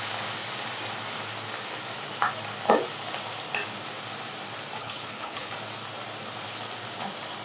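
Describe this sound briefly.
Whole halua fish frying in hot oil in a wok, a steady sizzle.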